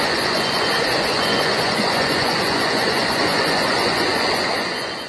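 Steady insect trilling, one continuous high trill with a quick pulsing chirp of about six beats a second above it, fading out near the end.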